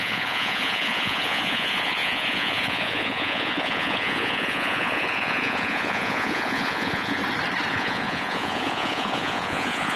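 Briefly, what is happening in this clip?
Steady rushing of water flowing along a concrete irrigation channel fed by a tubewell.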